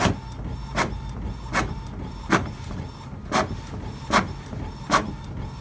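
Epson GP-C831 colour inkjet label printer printing a label: a regular beat of short strokes, about one every three-quarters of a second, over a faint steady tone.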